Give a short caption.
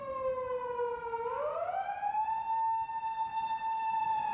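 A siren wailing.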